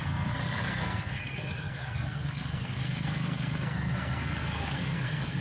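Steady, fairly faint low hum of an engine running.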